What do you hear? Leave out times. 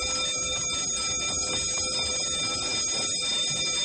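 Fire alarm bell, set off at a wall call point, starts suddenly and keeps ringing loudly and steadily.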